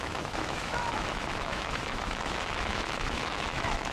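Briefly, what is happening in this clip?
Heavy rain falling steadily on a wooden deck and a tent's fabric, with now and then a short crackle or knock as the tent fly and poles are handled.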